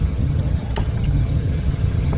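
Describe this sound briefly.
A steady low rumble with a few sharp clinks of a metal spoon against a glass plate of rice.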